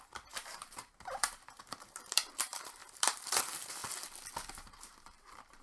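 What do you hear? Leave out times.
Foil trading-card packs from a vending box of chrome baseball cards being torn open, with the wrappers crinkling in a dense run of crackles and sharp clicks.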